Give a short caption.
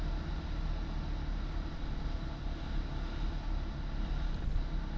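Husqvarna SM510R supermoto's single-cylinder four-stroke engine running at a fairly even pace while riding, heard onboard the bike, with small swells in loudness.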